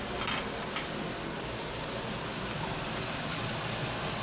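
Hamburger patties frying in pans, a steady sizzling hiss, with two light taps of the spatula against a pan about half a second and a second in.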